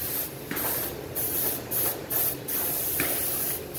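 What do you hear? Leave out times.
Paint spray gun spraying paint onto a steel bucket.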